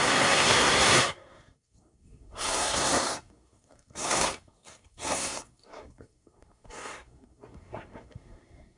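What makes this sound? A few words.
noodle slurping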